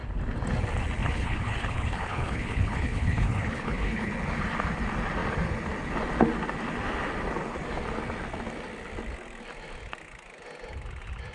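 Mountain bike rolling along a dirt singletrack: steady tyre and drivetrain noise with wind buffeting the microphone, and one sharp click about halfway through. The sound eases off a little near the end.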